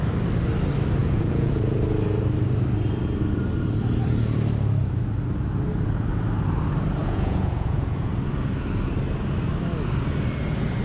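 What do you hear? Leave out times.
An engine running steadily and loudly close by, a continuous low drone with no pauses.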